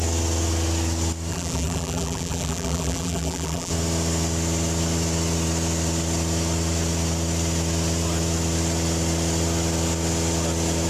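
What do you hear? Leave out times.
Light airplane's engine and propeller droning steadily in level flight, heard from inside the cabin.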